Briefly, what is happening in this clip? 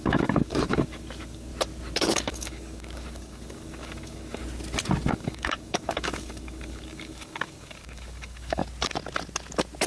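Hardwood cutting-board strips of walnut and coffeetree knocking and sliding against one another as they are turned and pressed together during a glue-up: irregular wooden clicks and knocks.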